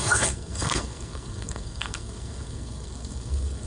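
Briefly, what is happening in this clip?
Marker pen scratching on paper in short drawing strokes.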